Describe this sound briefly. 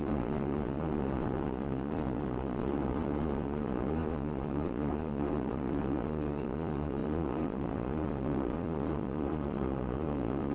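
Steady low rumble of a moving vehicle, unchanging in level and pitch.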